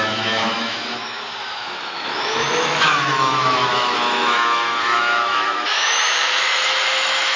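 Electric angle grinder with a cutoff wheel cutting through the steel bed side of a pickup. Its whine sags for a moment about half a second in and climbs back about two and a half seconds in, and it rises again after a brief break about five and a half seconds in.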